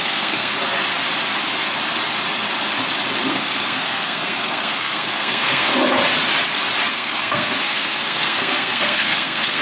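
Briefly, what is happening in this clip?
Noodles and cuttlefish pieces sizzling with a steady hiss in a frying pan as they are stir-fried with chopsticks. Scattered clinks and knocks of the utensils against the pan cut through.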